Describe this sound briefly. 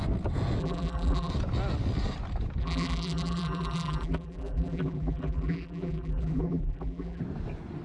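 Wind buffeting the microphone and water rushing and splashing along the hull of a small fishing boat under way, with a steady low rumble underneath.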